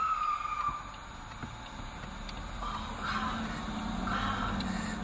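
A car's engine and road noise heard from inside a car driving through an intersection: a steady low engine hum that grows from about halfway through. A high, slightly falling tone lasts about a second at the start.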